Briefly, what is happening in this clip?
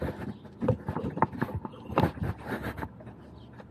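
Handling noise of a scooter's split metal rim being worked loose and lifted off the tyre of the hub-motor wheel: two sharp metal knocks early on.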